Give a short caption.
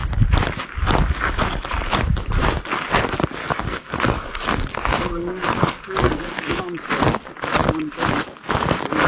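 Hiking boots crunching steadily on a dry, stony dirt trail at walking pace.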